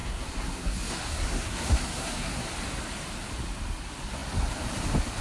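Sea waves breaking on rocks and washing up a pebble shore, with strong wind rumbling on the microphone. There are two short thumps, about one and a half seconds in and again near the end.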